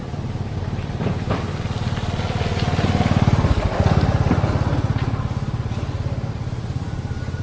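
A small motor vehicle's engine passing by: its low, rapid firing rises to a peak about two and a half to three and a half seconds in, then fades away.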